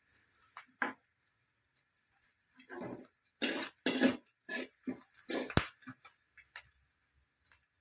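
A metal spatula scraping and knocking against a wok while it stirs onion, shallot and garlic being sautéed, in short irregular strokes with pauses between them.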